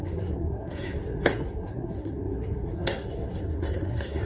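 Small cardboard lipstick-crayon box being handled and opened by hand: faint rubbing with two light clicks, about one and a half seconds in and again about three seconds in.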